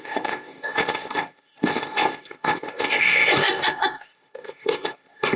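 Two kitchen knives, one serrated, slicing green bell pepper into strips and dice on a plastic chopping board: irregular crisp cuts and taps of the blades on the board, with a brief pitched sound about three and a half seconds in.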